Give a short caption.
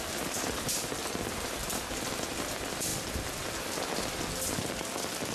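Steady rain falling on surfaces, an even hiss with a few separate drops.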